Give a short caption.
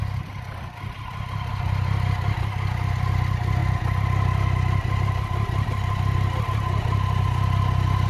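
Triumph Street Triple 675's inline three-cylinder engine running steadily at idle, with no revving.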